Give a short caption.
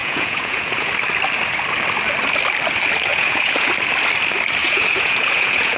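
Fast muddy floodwater rushing over a submerged field, a steady rushing and gurgling of the current.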